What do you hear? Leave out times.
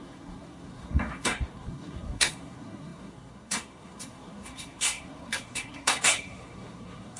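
A few sharp metal knocks and taps on a steel frame.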